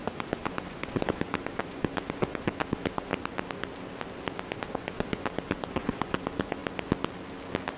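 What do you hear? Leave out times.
Crackling radio static on an analog FPV video link's audio.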